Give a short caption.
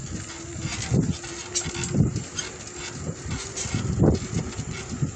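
Wind buffeting the microphone and tyres rolling on asphalt during a ride down a paved street: a low rumble with irregular gusting surges and a faint steady hum.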